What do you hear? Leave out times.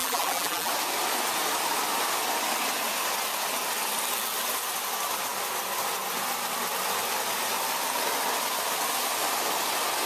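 Several toy electric trains running around loops of metal track, a steady whir and rumble of their motors and wheels on the rails.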